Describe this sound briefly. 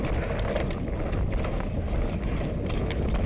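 Loud wind buffeting on a bike-mounted camera's microphone during a fast mountain-bike descent, with knocks and rattles as the bike jolts over rough ground.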